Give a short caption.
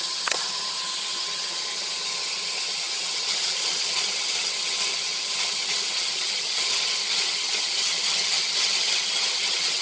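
Steady hiss of a multi-jet brass burner's small blue flames, burning HHO gas diluted with compressed air and hexane under pressure.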